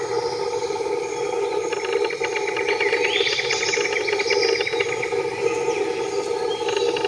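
Spotted pardalote calling with short, high, thin whistled notes, with a rising note about three seconds in. Behind it runs a steady buzzy insect trill and a low, even hum of background chorus.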